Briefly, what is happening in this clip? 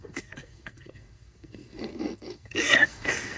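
A puppy squirming on its back in someone's hands on a fluffy blanket.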